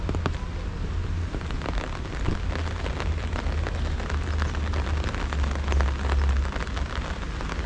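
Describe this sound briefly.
Steady rain falling, a dense patter of drops, over a low rumble that swells now and then.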